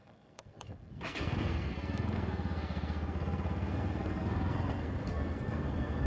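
A couple of faint clicks, then a motorcycle engine starts about a second in and runs steadily as the bike moves off.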